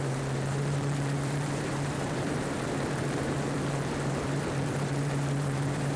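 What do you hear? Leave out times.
Small electric outrunner motor and propeller of a foam RC airplane running steadily at close range, a pitched hum over a rushing hiss.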